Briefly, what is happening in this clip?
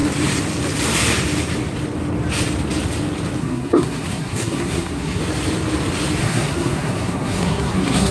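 Outdoor background noise.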